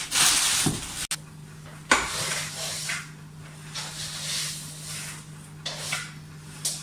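Chinchillas rustling through hay and wood-shaving bedding in a cage, in repeated scratchy bursts, with one sharp knock just before two seconds in, over a faint steady hum.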